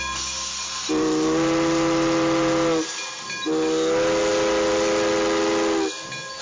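Steam locomotive whistle sounding two long blasts, each a chord of several notes held steady. Steam hisses loudly from the engine between and under the blasts.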